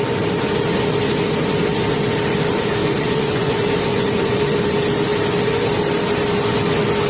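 Cobblestones flowing steadily through a narrow steel chute during barge unloading, a dense continuous clatter. Under it runs a machine's constant droning hum.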